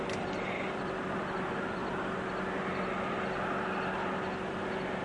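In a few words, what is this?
wind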